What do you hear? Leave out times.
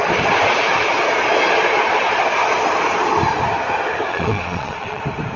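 Passenger coaches of a locomotive-hauled train rolling past at close range, wheels clattering on the track.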